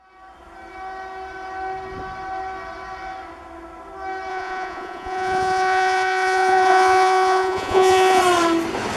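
Indian Railways electric locomotive's horn sounding a chord in several blasts as the train approaches, the last one falling in pitch as the engine passes. The rush and rail clatter of passenger coaches going by follows, and cuts off suddenly near the end.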